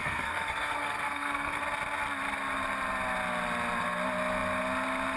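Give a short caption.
Inline-four sport motorcycle engine under way at speed, its revs rising and falling repeatedly through the bends, with heavy wind rush over the bike.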